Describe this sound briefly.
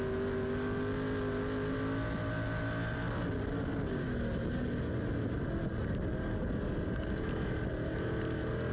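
USRA stock car's V8 engine heard from inside the car at racing speed. It holds a steady low note.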